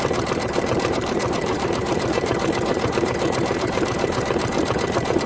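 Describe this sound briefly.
Embroidery machine stitching out a satin-stitch border around an appliqué, the needle running at a steady fast pace.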